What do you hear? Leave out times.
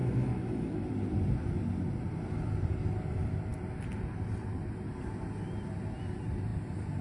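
Steady rumble of motor traffic.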